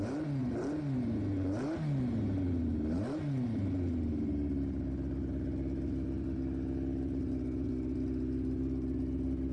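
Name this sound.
car engine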